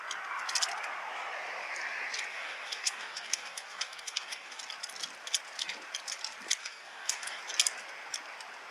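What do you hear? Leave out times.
Bicycle in motion.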